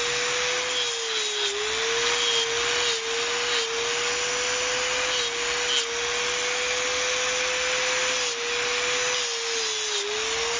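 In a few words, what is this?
angle grinder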